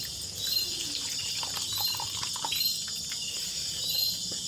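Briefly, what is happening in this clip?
Crickets chirping steadily in the background, with soft splashes and drips of water now and then as shredded pumpkin is squeezed by hand in a bowl of water.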